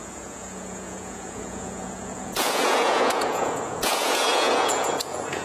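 Two shots from a Glock 21 Gen 4 .45 ACP pistol, about a second and a half apart, each followed by a long echoing tail. Before them there is a steady high buzz of crickets.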